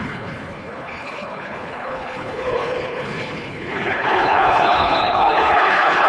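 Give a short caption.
Volleyball being served, hit and bouncing on a sports-hall floor, the impacts echoing around the large hall, among the shouts of players.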